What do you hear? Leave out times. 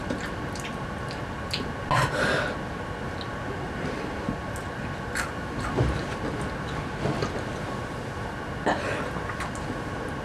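Crickets being chewed and crunched in the mouth, quietly.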